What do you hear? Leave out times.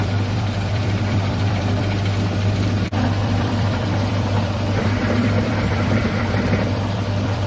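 A milling machine runs steadily with a constant motor hum as it drills and cuts an aluminium block.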